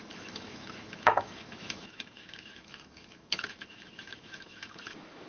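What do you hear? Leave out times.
A whisk stirring egg yolks into warm butter sauce in a stainless steel saucepan, with a soft liquid swish and a few sharp clinks of the whisk or bowl against the pan.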